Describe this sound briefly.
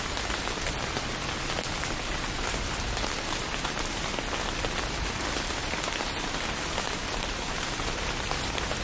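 Steady rain falling, with scattered sharp drop hits and a low steady rumble underneath.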